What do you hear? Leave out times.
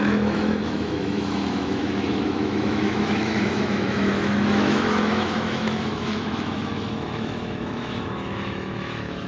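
Several IMCA hobby stock race cars' engines running hard around a dirt oval, the pitch rising and falling as the cars accelerate and lift for the turns.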